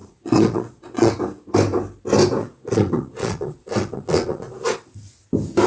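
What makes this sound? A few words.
scissors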